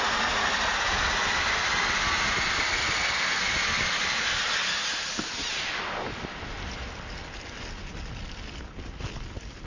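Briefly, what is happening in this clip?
Riding noise from a 2020 Trek Remedy 8 mountain bike descending a muddy forest trail: a dense wind rush over the chest-mounted camera with tyre noise.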